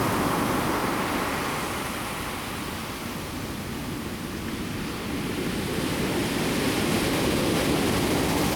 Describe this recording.
At the beach, Sound of the waves, Zoom H2n MS+XY